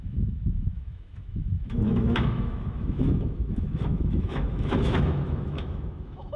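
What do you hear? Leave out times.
Steel 20-foot shipping container being dragged off the back of a flatbed trailer by a truck-pulled strap: metal scraping and knocking, a short squeal, and heavy thuds as its rear end tips down onto the ground, over a loud low rumble.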